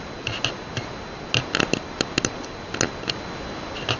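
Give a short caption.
Handling noise close to a rifle-scope camera's microphone.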